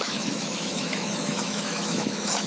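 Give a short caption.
Cardboard retail box and its paper leaflets being handled, giving a few light clicks and rustles over a steady background hiss.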